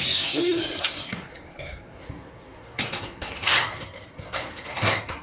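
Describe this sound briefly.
Cold tap water running into a stainless steel pot while cooked noodles are rinsed by hand in it, splashing.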